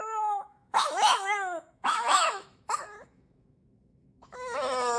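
French bulldog puppy howling with its head raised: four short, pitched yowls in the first three seconds, then a longer howl starting about 4.3 s in that falls slightly in pitch.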